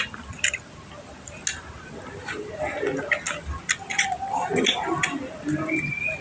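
Baby monkey chewing and mouthing a piece of fruit held in a person's fingers: soft, irregular wet clicks and lip smacks.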